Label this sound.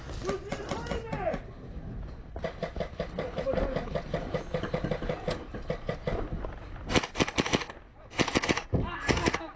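airsoft rifle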